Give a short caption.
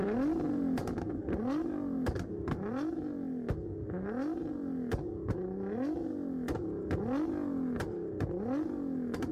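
Nissan GT-R R35's twin-turbo V6 running.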